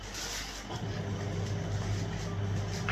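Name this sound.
motor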